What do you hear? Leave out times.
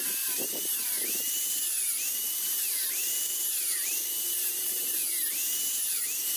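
Angle grinder running against the steel frame, its high whine dipping in pitch and recovering over and over as it is pressed on and eased off.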